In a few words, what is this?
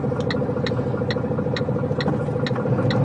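truck engine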